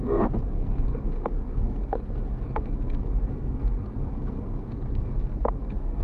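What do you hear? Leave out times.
Steady low rumble of a car's engine and tyres on a wet road, heard from inside the cabin.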